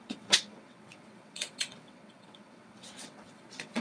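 Several sharp clicks and taps of handling, the loudest about half a second in, with a last pair of clicks near the end as the room's light switch is flicked on.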